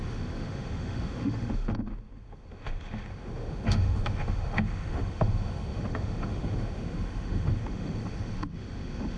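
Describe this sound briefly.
Wind buffeting the microphone of a camera mounted on a hang glider's frame.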